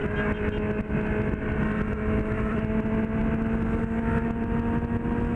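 Honda CB600F Hornet's inline-four engine pulling steadily at highway speed, its pitch rising slowly as the bike gathers speed, under heavy wind noise on the microphone.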